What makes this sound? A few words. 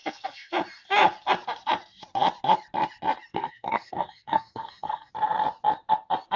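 laughter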